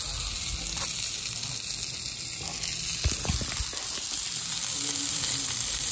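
New York strip steak sizzling as it sears on a hot perforated grill grate, a steady hiss of fat and juices that grows slowly louder. A couple of soft knocks come about halfway through.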